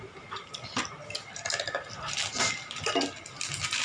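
Eating sounds: instant noodles being slurped and chewed, with scattered small clicks. Near the end, a plastic packet rustles.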